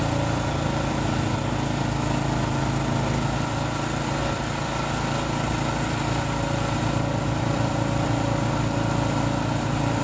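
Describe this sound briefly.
Engine of a Takakita SW1100W crawler bale wrapper running steadily while the machine loads a round bale of rice silage and begins wrapping it in film.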